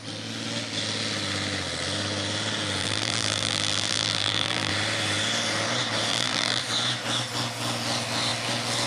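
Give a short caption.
John Deere 6030 tractor's six-cylinder diesel running under full load, pulling a weight-transfer sled.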